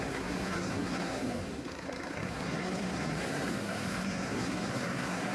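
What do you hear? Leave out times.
6,000 lb TCM forklift's engine running, revving up and falling back several times as the operator works the mast's hydraulic levers.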